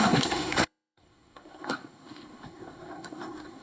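A voice trails off in the first second, then after a short dead gap comes quiet room tone with a few faint, scattered taps and rustles, the loudest of them about two seconds in.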